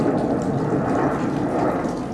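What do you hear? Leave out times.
Airbus A220 jetliner passing low overhead on approach with its landing gear down.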